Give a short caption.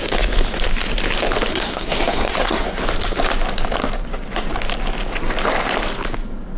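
A raccoon rummaging with its nose and paws inside a plastic Goldfish cracker bag, which crinkles and crackles with many small rustles.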